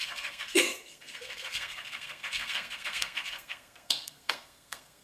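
Labrador retriever puppy panting in a quick rippling rhythm, with one short voiced sound about half a second in. Three sharp taps come near the end.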